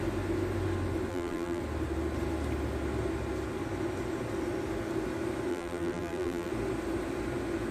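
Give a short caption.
A double-decker bus driving along, heard from inside on the upper deck: a steady engine drone with a low rumble that swells and eases.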